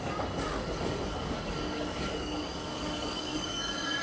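Stainless-steel New York City subway train moving along an elevated station platform: steel wheels rumbling on the rails with several high, steady squealing tones, one more joining near the end as it grows slightly louder.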